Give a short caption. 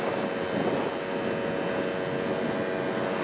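A vehicle engine idling with a fast, even pulse.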